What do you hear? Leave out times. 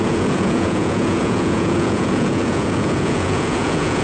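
Fire engine's diesel engine running steadily.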